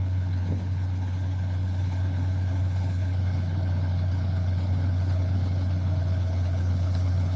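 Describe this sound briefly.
Laverda Fiatagri 3650 combine harvester running steadily while it cuts and threshes wheat.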